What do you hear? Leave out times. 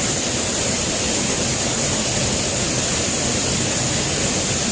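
Steady, unbroken rush of a waterfall, with a constant high hiss on top.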